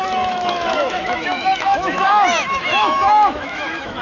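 Several men's voices shouting and calling out across a football pitch, overlapping one another, loudest between about two and three and a half seconds in.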